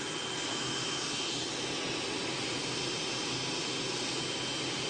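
Blower fan of a Horsch pneumatic seed drill running steadily, a constant rushing noise with a thin high whine over it.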